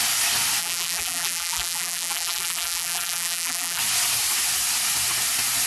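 Beef strips searing in hot oil in a stainless steel pan over high heat, giving a steady sizzle as they are stirred with a silicone spatula.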